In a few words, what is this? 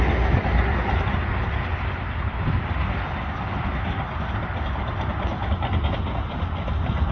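bulldozer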